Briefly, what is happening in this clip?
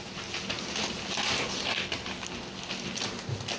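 Border collie puppies padding about on newspaper spread over the floor of their pen, the paper rustling and crinkling under their paws.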